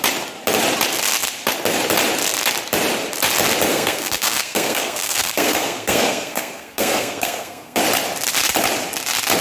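Firecrackers going off: an irregular string of sharp bangs, two or three a second, each ringing out briefly.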